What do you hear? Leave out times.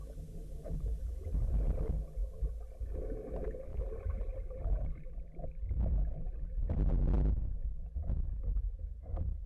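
Underwater camera sound of a diver moving through the sea.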